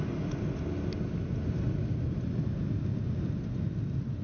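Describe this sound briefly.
Cabin noise of a Boeing 737 Next Generation's CFM56-7B turbofan engines spooling up for takeoff.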